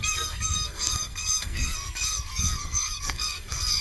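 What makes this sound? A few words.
birds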